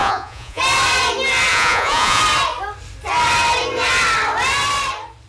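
A group of children's voices raised together in unison, in loud phrases about two seconds long with short breaks between them.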